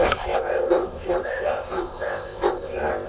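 Several large dogs whining and yipping in many short, rising-and-falling calls, fading toward the end.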